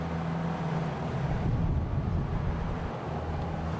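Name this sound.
boat engine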